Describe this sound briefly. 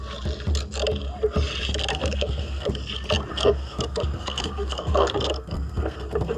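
Water lapping and knocking against the hull of a small fishing boat, with many small clicks and knocks over a steady low rumble.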